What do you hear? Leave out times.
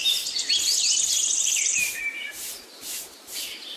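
Birds chirping and singing over a high insect buzz that comes and goes several times.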